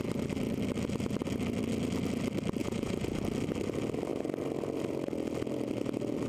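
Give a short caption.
Engine of a large radio-controlled B-26 Marauder model running steadily while it taxis, heard close up from the wing beside the engine nacelle.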